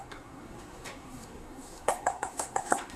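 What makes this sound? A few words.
tongue click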